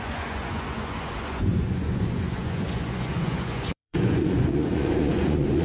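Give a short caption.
Thunderstorm: heavy rain falling with long rolls of thunder.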